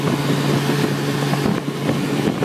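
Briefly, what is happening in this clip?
1954 Evinrude Fleetwin 7.5 hp two-stroke twin outboard running steadily under way, pushing a small inflatable dinghy, with wind on the microphone.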